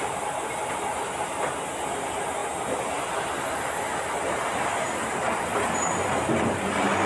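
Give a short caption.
Passenger train running along the rails, heard from aboard a coach: a steady rumble and wheel-on-rail noise.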